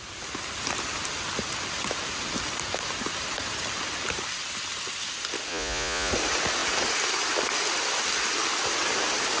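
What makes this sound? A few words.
rain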